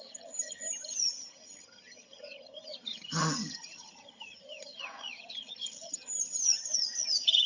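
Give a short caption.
Bushveld nature sounds: several birds calling in short descending whistled phrases over a steady pulsing chorus of frogs.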